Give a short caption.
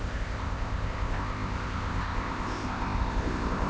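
City street traffic noise.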